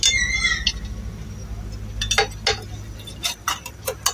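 Light metal clicks and taps as a steel face plate is fitted by hand onto a sewing machine head. There is a brief metallic ring about a quarter second in, then a scatter of sharp clicks in the second half.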